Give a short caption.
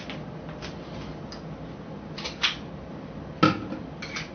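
Irregular metal clicks and knocks of camera-support gear being handled: quick-release clamps and tripod heads clicking as they are mounted and removed, and metal parts set down on a tile floor.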